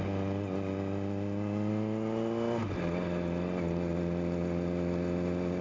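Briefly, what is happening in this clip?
Kawasaki Z900's 948 cc inline-four through a LeoVince LV10 Carbon slip-on exhaust, ridden hard through the gears.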